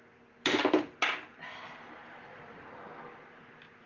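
Tile nippers snapping a piece off a porcelain tile: a sharp crack about two-thirds of a second in, lasting a moment, then a second shorter click about half a second later.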